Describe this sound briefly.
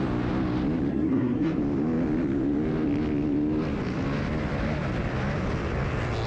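Racing enduro motorcycle engine heard close from an onboard camera on the bike, running hard with the revs rising and falling constantly as the throttle is worked.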